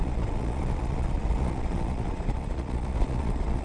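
Motorcycle cruising steadily on the open road: engine and wind noise on a bike-mounted camera's microphone.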